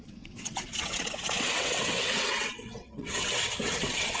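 Water splashing as a swimmer slaps the surface with clumsy arm strokes, in two stretches with a short break about three seconds in.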